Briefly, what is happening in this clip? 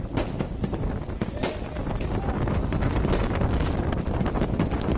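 Fireworks display going off: several sharp bangs and cracks from aerial shells, over a constant heavy low rumble of strong wind buffeting the microphone.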